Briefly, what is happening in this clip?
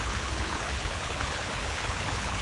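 Rows of fountain jets splashing into an ornamental pool.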